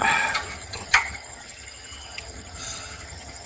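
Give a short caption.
A metal spoon clinking several times against a ceramic bowl, with short scraping sounds as stew is scooped out.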